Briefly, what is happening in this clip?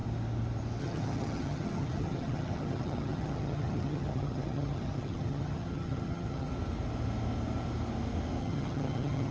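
Taiwan Railway EMU3000 electric train departing.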